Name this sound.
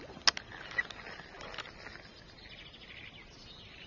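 outdoor ambience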